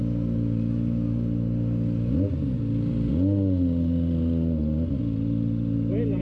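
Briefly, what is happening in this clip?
Kawasaki sport bike engine holding a steady low pitch.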